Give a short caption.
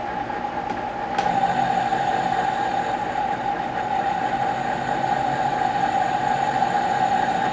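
Victor lathe running under power, turning a spray-welded motor shaft with a carbide insert.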